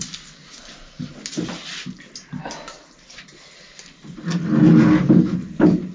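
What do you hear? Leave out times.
Scattered small clicks and knocks of dishes being handled while people eat a meal.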